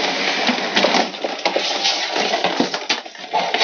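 Clear plastic blister tray crinkling and crackling as it is handled and pulled out of a cardboard figure box, with many small clicks and a sharper click about three seconds in.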